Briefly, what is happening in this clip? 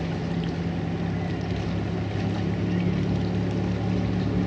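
Motorboat engine running steadily at speed across the water, a low hum that grows slowly louder as the boat comes nearer.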